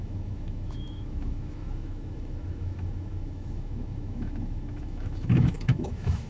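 Low, steady rumble of a car heard from inside the cabin as it moves slowly in traffic. A few short thumps come close together about five seconds in, the loudest sounds here.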